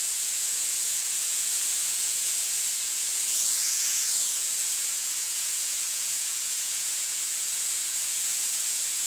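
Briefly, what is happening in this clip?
Radish sticks frying in hot oil in a wok: a steady, high-pitched sizzle.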